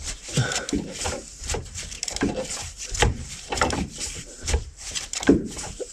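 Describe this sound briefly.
Irregular clicks and clanks of a ratchet and hand tools on a Caterpillar 3406B diesel block, with a few dull knocks, as the hard-turning crankshaft is worked around with a turning tool.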